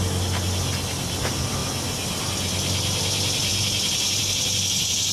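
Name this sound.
insect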